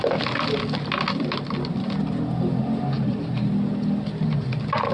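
Dry clay crumbling and crunching between fingers, its fragments and dust falling into a basin: a run of small crackles in the first second and a half, then one loud crunch near the end.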